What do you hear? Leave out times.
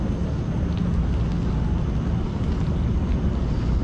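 Steady low rumble of wind and movement buffeting a GoPro microphone strapped to a walking dog's harness, with a couple of faint clicks.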